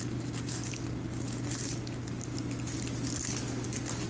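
A cat eating dry kibble off a plastic bubble mailer: soft, irregular crunching and ticking of kibble against the plastic, in a few short clusters.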